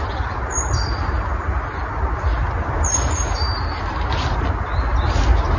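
A small bird calling twice, each time a quick run of short high chirps that drop in pitch, over a steady low rumble.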